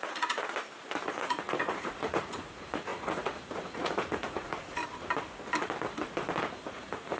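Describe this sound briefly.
Hand work on an electric motor: a scatter of small clicks, clinks and scrapes from metal parts and tools being handled.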